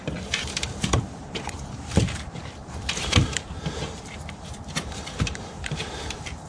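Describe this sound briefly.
Dead whiting being shifted and laid out by hand on a plastic table.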